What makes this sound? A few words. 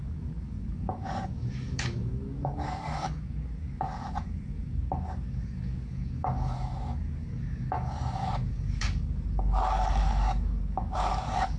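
chalk pencil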